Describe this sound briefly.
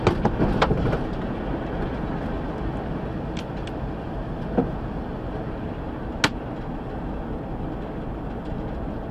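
Steady road and engine noise inside a truck cab at highway speed.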